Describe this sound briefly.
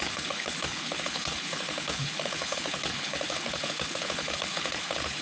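Drumsticks playing a rudimental snare solo on a rubber practice pad: a dense, steady stream of sharp strokes with louder accented hits and flams (flamacues) at about 95 beats per minute. A steady rush of stream water runs underneath.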